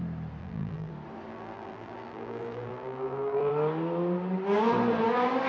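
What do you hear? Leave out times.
Ferrari 430 Scuderia's V8 with a Novitec Rosso exhaust, revving hard and accelerating in a series of passes: pitch climbs through the gears and drops on each lift.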